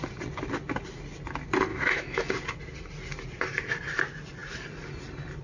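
Cardboard Zippo lighter box being handled and opened by hand: scrapes and rustles of the box, with sharp clicks and taps in two clusters, the loudest about one and a half seconds in.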